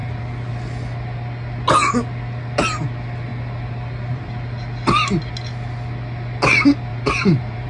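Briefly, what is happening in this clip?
A person coughing again and again after hits from a bong, the smoke setting off the coughs.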